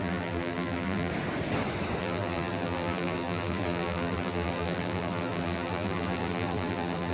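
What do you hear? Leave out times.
Steady rushing of a river's flowing water, an even noise that does not change.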